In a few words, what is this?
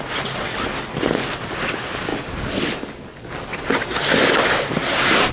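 bed sheets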